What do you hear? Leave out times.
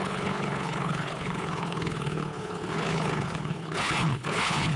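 Ducati Desmosedici GP5 990cc MotoGP bike's V4 engine idling fast and steady through its race exhaust.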